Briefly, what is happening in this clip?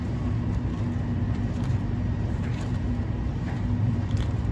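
Steady low background hum, with scattered light taps and crinkles as cling film is smoothed over a stainless steel pan.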